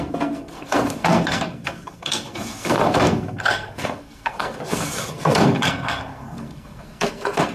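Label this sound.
handling noise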